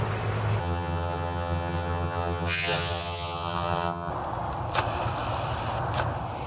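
Monk parakeet giving a short, harsh squawk about two and a half seconds in, followed by two fainter short calls, over a steady low rumble.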